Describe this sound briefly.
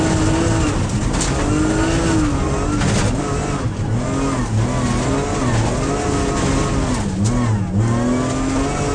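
BMW M3X rally car's engine heard from inside the cabin, running hard at high revs, its pitch rising and falling with throttle and gear changes.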